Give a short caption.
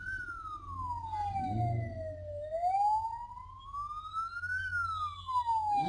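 A siren wailing.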